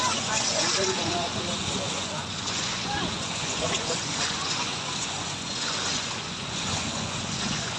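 Wind on the microphone over small waves washing at the shore, a steady rushing wash. Faint distant voices come through in the first half.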